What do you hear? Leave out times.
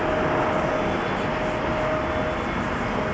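Boeing 777-300ER's twin GE90-115B turbofans at departure thrust: a steady jet roar with a held whining tone, slowly fading as the airliner climbs away.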